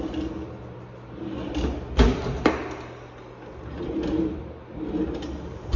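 Wooden kitchen drawers with metal pull handles being slid open and shut, several times. The sliding sounds come with three sharp knocks.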